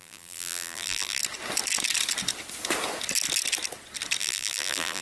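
Handling noise: a run of irregular clicks and rustles as a small plastic action figure is set in place on carpet among other plastic figures, with the camera being moved. It starts about half a second in.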